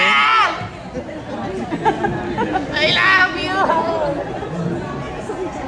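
Indistinct chatter of several people in a large room, broken by two loud, high-pitched voice calls: one right at the start lasting under a second, and a shorter one about three seconds in.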